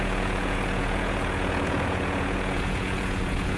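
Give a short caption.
Helicopter in flight: a steady, loud drone of turbine and rotor noise with several constant low hum tones.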